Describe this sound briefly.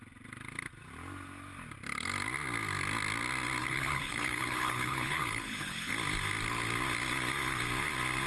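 ATV (quad) engine running hard around a dirt track, heard from a helmet-mounted camera. For about the first two-thirds it is softer and uneven.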